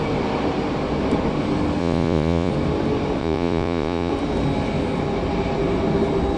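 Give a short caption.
Bombardier Flexity Outlook C six-axle low-floor tram running, heard from on board: a steady rumble of wheels on rail with motor tones that drift slowly up and down in pitch.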